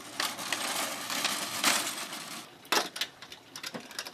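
A go-kart rolled along a wooden plank makes a steady rolling noise for about two and a half seconds. Then a few sharp clicks and knocks follow as a toolbox's metal latches are handled.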